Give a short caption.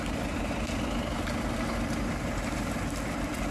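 Mitsubishi Colt L300 pickup's diesel engine running steadily at low revs as it crawls slowly through mud, growing gradually fainter as it moves away.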